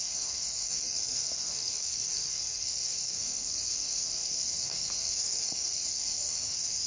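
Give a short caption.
Dense, steady chorus of insects: a high, unbroken hiss with no pauses.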